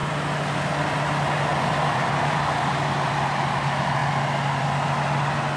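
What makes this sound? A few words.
4x4 engine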